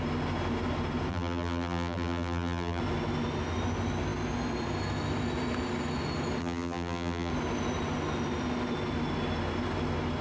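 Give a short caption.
Diesel locomotive running with a steady low engine drone, over which a faint high whine rises and falls.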